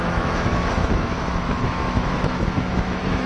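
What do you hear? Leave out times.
Race car engine heard from inside the stripped cockpit, running hard at high revs.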